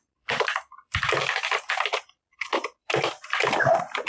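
Typing on a computer keyboard: rapid keystroke clicks in four short bursts with brief pauses between them.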